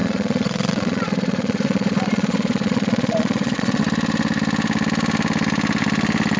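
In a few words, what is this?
ATV engine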